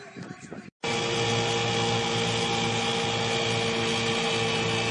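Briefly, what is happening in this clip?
A small motorboat's engine running steadily as the boat travels over the water.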